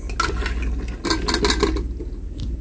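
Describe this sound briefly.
Raw potato chunks tipped from a steel bowl into a pot of curry sauce.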